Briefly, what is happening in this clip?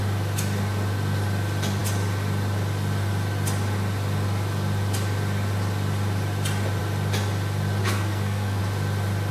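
Steady low hum of a vacuum RF roller body-contouring machine's suction pump running, with a faint regular pulsing over it and scattered light clicks.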